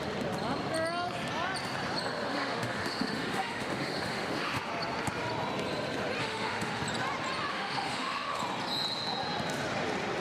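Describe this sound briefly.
Sound of a youth basketball game in a gym: a basketball bouncing on the hardwood court amid indistinct voices of players and spectators echoing in the large hall.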